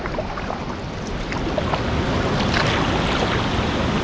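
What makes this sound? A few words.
rushing water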